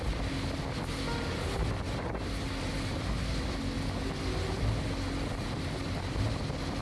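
Mercury 135 Optimax V6 two-stroke outboard running steadily with the boat under way, a constant drone under heavy wind buffeting on the microphone and the hull slapping through the chop.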